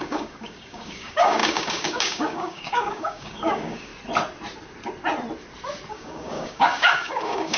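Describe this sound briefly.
Shih Tzu puppies about 40 days old yipping and giving small barks as they play-fight.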